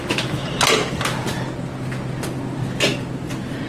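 A few scattered light clicks and knocks in a small room, the loudest about a second in and another near three seconds.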